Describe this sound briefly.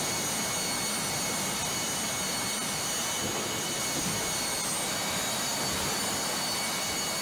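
Jet engine running flat out: a steady, loud rushing blast with a constant high-pitched whine on top, strong enough to blow light aircraft over.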